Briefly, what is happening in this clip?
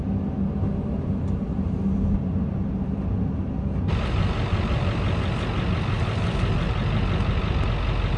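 Heavy diesel engines of a Caterpillar long-reach excavator and a dump truck running steadily as the excavator loads mud into the truck bed.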